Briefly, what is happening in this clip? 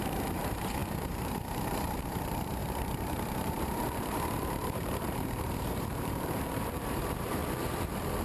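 Go-kart engine running hard, heard from onboard the kart, its pitch rising and falling as the kart accelerates and slows through the corners.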